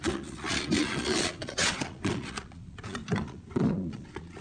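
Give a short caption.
Corrugated cardboard box being folded and assembled by hand: irregular scrapes, creaks and taps as the panels are bent up along their creases and the flaps tucked in.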